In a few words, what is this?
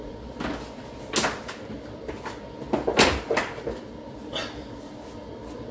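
knocks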